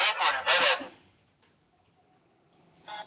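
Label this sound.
voice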